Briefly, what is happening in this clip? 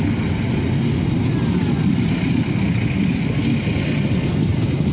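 A long passenger train rolls past close by: a steady rumble and clatter of its coaches' wheels on the rails.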